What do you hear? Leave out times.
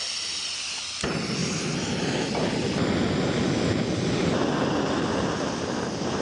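Backpacking gas canister stove: hissing gas from the opened valve.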